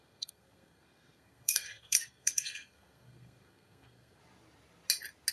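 Steel spoon clinking against glass as thick malai cream is scooped from a glass bowl onto glasses of lassi. There is one light click, then a quick run of clinks about one and a half seconds in and a few more near the end.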